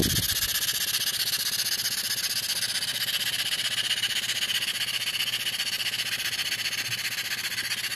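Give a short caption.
Stuart 10V model steam engine running fast on compressed air, its exhaust making a steady rapid hiss.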